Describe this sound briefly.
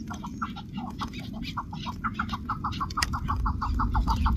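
Chukar partridge calling.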